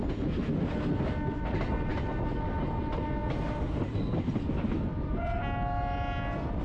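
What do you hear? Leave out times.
Running noise and rail clatter of an electric MEMU passenger train, heard from its open doorway, with train horns.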